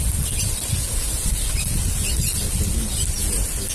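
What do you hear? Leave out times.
Mixed flock of red-cowled cardinals and small doves feeding on grain: scattered short high ticks and chirps with wing flutters over a low rumble.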